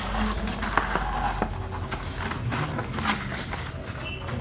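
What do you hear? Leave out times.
Scissors snipping through sheets of colour paper, many short sharp snips with the paper rustling and crinkling as it is turned.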